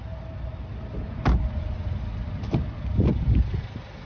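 A single sharp knock about one and a half seconds in, then a couple of faint clicks and a short dull thud near the end, over a steady low rumble.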